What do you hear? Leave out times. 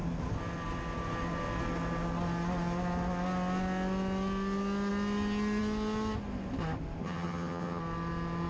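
Race car engine heard from inside the cockpit, driven hard around a circuit.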